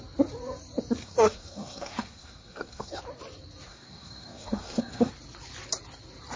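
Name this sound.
chicken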